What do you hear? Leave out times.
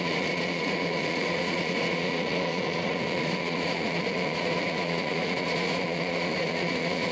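Gas forge burner running with a steady rush and a faint high whistle.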